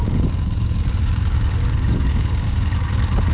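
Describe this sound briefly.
Can-Am Maverick X3 side-by-side's engine running under load, the revs rising and falling several times, with knocks and rattles throughout.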